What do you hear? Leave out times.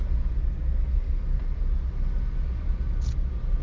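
Car driving, heard from inside the cabin: a steady low rumble of engine and road noise, with a few light clicks.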